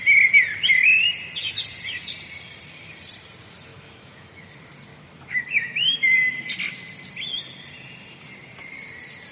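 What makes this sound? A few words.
songbird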